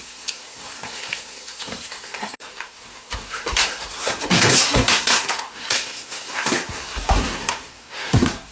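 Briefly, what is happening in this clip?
Footsteps crunching and knocking over a debris-strewn floor, uneven in pace.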